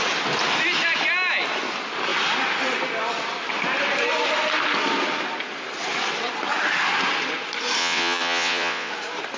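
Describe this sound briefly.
Indistinct voices and chatter echoing around an indoor ice rink.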